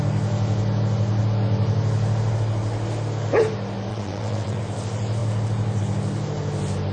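A search-and-rescue dog barks once, sharply, about three seconds in while it searches a rubble pile by scent, over a steady low hum.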